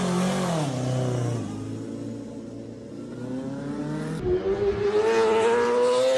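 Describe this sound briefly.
Superbike engines.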